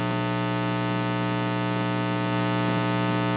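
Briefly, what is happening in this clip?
Loud, steady electrical mains hum and buzz with many overtones and no speech, with a few brief noisy swells.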